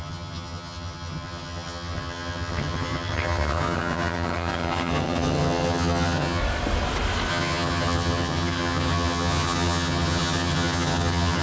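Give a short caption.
City road traffic with a steady low rumble.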